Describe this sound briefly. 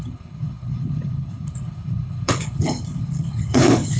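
Light clicks and knocks from hands working the deflection yoke on a CRT picture tube's neck.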